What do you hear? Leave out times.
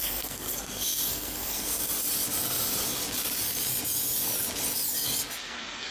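Kitchen knife blade drawn across a Japanese whetstone in repeated sharpening strokes, each pass a rasping scrape.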